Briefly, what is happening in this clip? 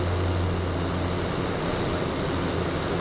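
Cessna 208B Caravan's PT6A turboprop engine and propeller heard inside the cockpit during landing: a steady loud drone with a high turbine whine.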